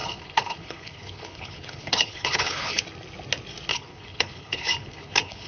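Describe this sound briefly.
Metal ladle stirring thick lentil-and-jaggery payasam in a pressure cooker pot, scraping and knocking irregularly against the pot's sides and bottom. The slow stirring works the cooked lentils into the jaggery syrup so the mixture thickens.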